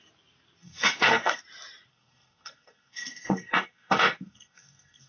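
Glass cups clinking and knocking against each other and the tabletop as they are handled and set down, in two short clusters of strikes, about half a second in and again about three and a half seconds in.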